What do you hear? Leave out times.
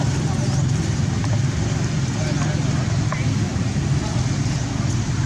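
Steady low outdoor rumble like distant traffic, with indistinct background voices and a few brief high chirps scattered through it.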